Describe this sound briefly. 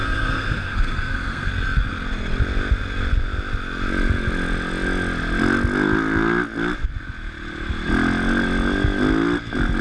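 Enduro dirt bike engine being ridden hard, revving up and dropping back again and again as the throttle opens and closes and gears change, with knocks and clatter from the bike hitting bumps in the dirt track.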